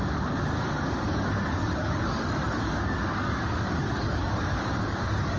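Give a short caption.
Typhoon-force wind and driving rain: a loud, steady rushing noise with no let-up, the wind buffeting the microphone into a low, uneven rumble.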